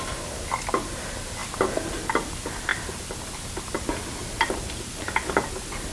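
A spoon scraping and tapping against a bowl as wet coffee grounds mixed with raw egg and eggshell are spooned into a coffee pot. The sound is light, irregular clicks and short scrapes, about one or two a second.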